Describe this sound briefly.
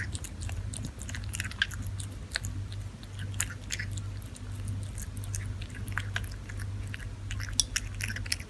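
A cat chewing and licking raw minced meat close to the microphone: soft wet smacking with occasional sharper clicks. A steady low hum runs underneath.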